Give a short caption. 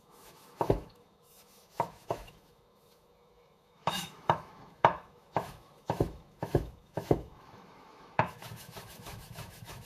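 Kitchen knife chopping tomato on a chopping board.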